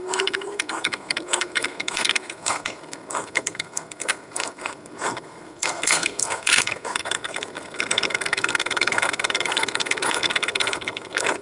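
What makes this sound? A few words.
hand tools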